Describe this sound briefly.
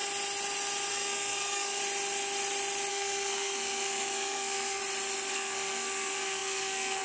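Corded electric drill boring into a hard spot in a dry wood branch.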